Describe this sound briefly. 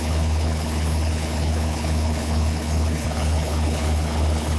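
Twin turboprop engines and propellers of a De Havilland Canada Dash 8-200 droning steadily on approach, the low propeller hum pulsing in a regular beat.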